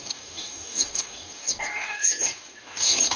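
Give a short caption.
Common myna nestlings begging with a steady stream of thin, high chirps.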